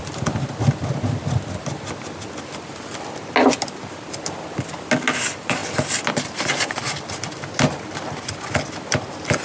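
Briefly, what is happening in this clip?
Mostly near silence, with faint clicks and rustles of hands handling a corded drill's plastic trigger switch, cord and wires in its opened housing.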